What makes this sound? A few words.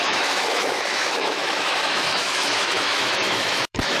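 train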